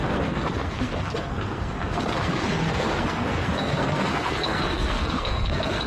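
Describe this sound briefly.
River water lapping and splashing with wind noise, a steady rushing hiss.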